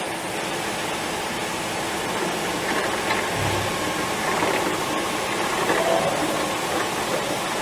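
Teknek CM III tacky-roll cleaning machine running, with a steady mechanical whirring noise from its drive and rollers.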